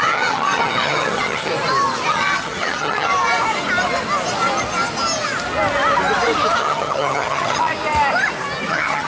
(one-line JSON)
{"title": "Smochowice, Poznan, at Kierskie lake - beach", "date": "2013-07-21 16:17:00", "description": "people relaxing on a small beach enjoying their time at lake in a scorching sun.", "latitude": "52.44", "longitude": "16.80", "altitude": "77", "timezone": "Europe/Warsaw"}